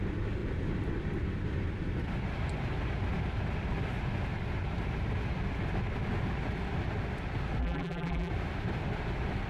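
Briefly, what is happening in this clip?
Steady rumble and rolling noise of a moving passenger train, heard from inside the coach of the Snälltåget sleeper train.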